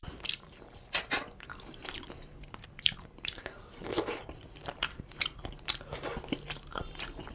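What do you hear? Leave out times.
Close-miked chewing and wet mouth smacks of a person eating rice and chicken curry, with many sharp clicks scattered throughout. Fingers also gather rice and gravy off a steel plate.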